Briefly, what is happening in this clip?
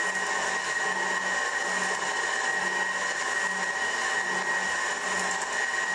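A 24-inch Värnamo metal shaper running and cutting, its ram stroking back and forth across the work.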